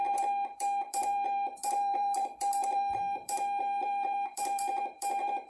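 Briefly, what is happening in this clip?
Morse code (CW) tone from a President amateur radio transceiver's speaker: a single steady note keyed on and off in dots and dashes.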